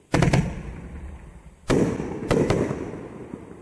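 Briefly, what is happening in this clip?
Winda 'Jellyfish Aquarium' 9-shot consumer firework cake firing: about six sharp bangs, some in quick pairs, each trailing off in a long echo.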